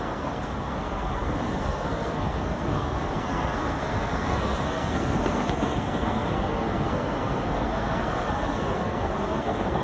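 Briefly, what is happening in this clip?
Steady street traffic noise at an intersection, with cars passing and wind on the microphone.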